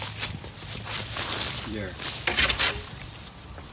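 Rustling and scuffling as a dog tugs at apples among the leaves of a low apple-tree branch, in a run of short noisy bursts that is loudest about three-quarters of the way through.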